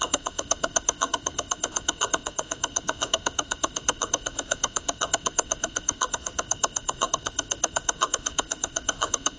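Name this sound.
watch movement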